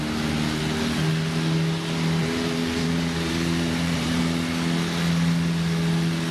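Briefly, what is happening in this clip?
Antique tractor engine running hard under load as it pulls a weight-transfer sled, its note holding steady.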